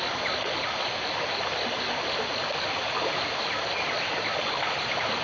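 Small forest stream running steadily, with scattered faint drips and trickles.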